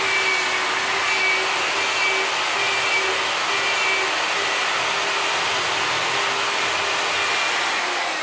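Corded electric drill running steadily, with a constant whine, spinning a sandpaper-wrapped iron rod that polishes the forcing cone ('campo neutro') of a revolver barrel. Near the end it is switched off and its whine falls as the motor winds down.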